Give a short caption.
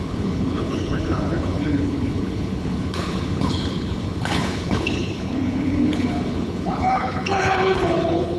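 Badminton rackets hitting a shuttlecock during a rally.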